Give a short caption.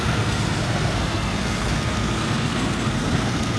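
Heavy-haul truck diesel engines running as the convoy crawls past, a steady low drone with rolling noise from the many-axle trailer.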